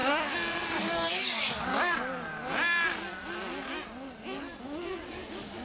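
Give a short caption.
Several radio-controlled cars racing on a dirt track, their small engines revving up and down over one another.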